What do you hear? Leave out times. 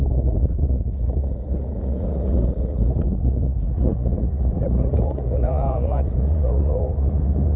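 Pontoon boat's outboard motor running steadily underway, a constant low rumble heard alongside wind on the microphone.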